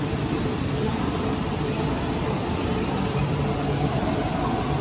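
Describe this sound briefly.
E4 series Max double-decker Shinkansen starting to pull out: a steady electrical hum.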